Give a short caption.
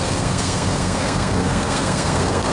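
Fish sizzling and crackling over a charcoal grill, over a steady low hum.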